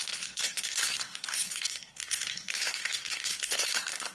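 Small clear plastic bag crinkling in the fingers as a ring is worked out of it, in quick crackly bursts with a brief pause about two seconds in.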